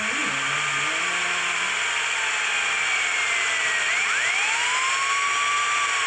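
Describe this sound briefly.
A bus driving at speed: a steady rush of wind and road noise.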